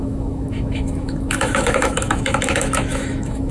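A quick run of light clicks and taps from a paintbrush being handled against hard painting supplies, lasting about a second and a half from about one and a half seconds in, over a faint steady hum.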